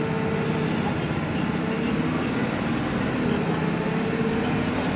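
Mitsubishi Fuso QKG-MP38FK city bus's diesel engine and drivetrain running while the bus drives, heard from inside the bus, with an engine tone that swells and fades several times.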